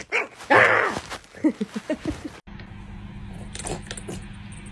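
Short voice-like cries and groans at first. From about halfway through, a plastic pet water fountain runs: its pump gives a steady low hum over a trickle of water, with a few light ticks of a cat lapping.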